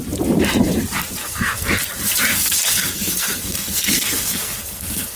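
A Bernese mountain dog rolling on its back in dry grass and reeds, the stalks rustling and crackling, loudest in the middle. Short vocal sounds from the dog come near the start.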